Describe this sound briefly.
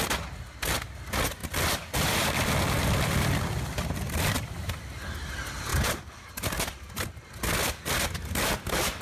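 Old Curtiss-Wright aircraft engine on a test stand cold-starting through short open exhaust stacks.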